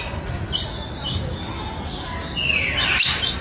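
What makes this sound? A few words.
grosbeak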